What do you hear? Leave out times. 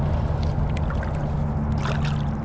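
Water splashing and trickling around a hand as a largemouth bass is released into shallow water, with a few soft splashes, over a low steady rumble.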